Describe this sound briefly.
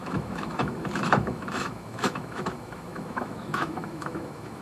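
Socket ratchet clicking in quick runs as it backs off the 15 mm nuts holding the master cylinder to the brake booster.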